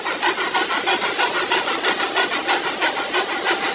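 A puppy panting quickly and faintly, about three breaths a second.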